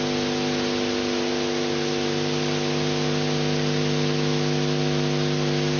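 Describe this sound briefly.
Steady electrical hum with many fixed overtones over a faint hiss, unchanging throughout.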